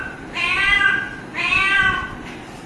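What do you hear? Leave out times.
Cat meowing repeatedly.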